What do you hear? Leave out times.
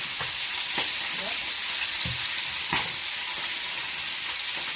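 Lamb ribs sizzling steadily in oil in a frying pan, with occasional clicks and scrapes of metal tongs against the pan as the pieces are turned.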